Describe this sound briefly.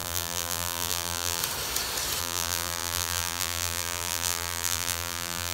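N-gauge model train (C11 steam locomotive with 24-series sleeper coaches) running along the track: faint, irregular clicking of the small wheels on the rails over a low steady hum.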